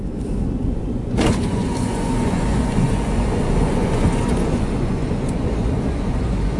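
Car running and rolling slowly, heard from inside the cabin as a steady low rumble. A sharp click comes about one and a half seconds in, followed by a faint steady whine that stops about three seconds later.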